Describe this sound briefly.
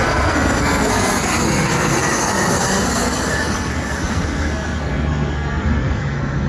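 American Eagle CRJ-701ER regional jet (CRJ700) with its two rear-mounted General Electric CF34 turbofans passing low overhead on final approach.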